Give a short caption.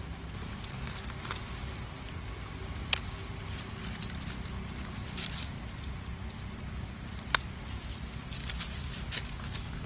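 Dry leaf litter rustling and crackling as macaques move and feed on it, with scattered sharp clicks.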